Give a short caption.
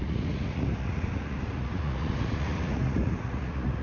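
Jet engines of a departing Boeing 747 at climb power.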